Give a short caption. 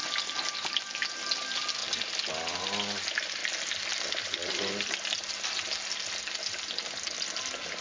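Breaded minced-meat cutlets and sliced onion sizzling and crackling steadily in hot oil in a frying pan, with a wooden spatula scraping and pushing through the pan.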